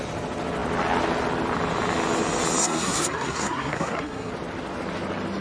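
Helicopter hovering low: steady rotor and engine noise.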